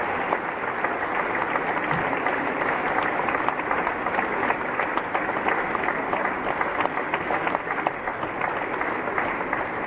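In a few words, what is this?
audience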